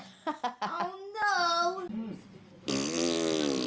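A child's voice briefly, then about three seconds in a sudden, long, loud fart sound, rough and hissy with a falling low tone, still going at the end.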